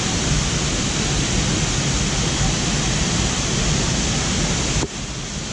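Waterfall rushing: a steady, even rush of falling water that drops suddenly to a quieter level about five seconds in.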